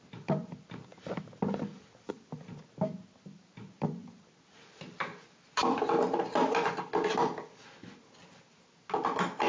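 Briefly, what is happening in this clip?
Two toy Miele washing machines running, with irregular clicks and knocks and several short bursts of whirring.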